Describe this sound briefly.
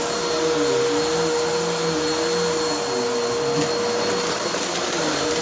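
Bissell upright vacuum cleaner running steadily with a high whine, and a lower hum that wavers in pitch as it is pushed about. A few short bursts of crunching come as it sucks up dry crumbs.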